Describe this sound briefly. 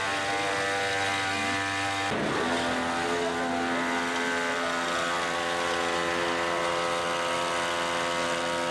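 Small two-stroke engine of a backpack motorised sprayer running steadily at high speed while it sprays disinfectant.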